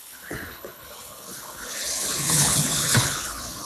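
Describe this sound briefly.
Garden hose spray nozzle jetting water onto the racks and door of a dishwasher to rinse out soap foam.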